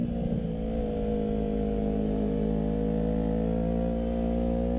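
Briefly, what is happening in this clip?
Yamaha R3's parallel-twin engine through an M4 Street Slayer exhaust with the baffle in, heard on board while riding. The revs rise and fall through the bends.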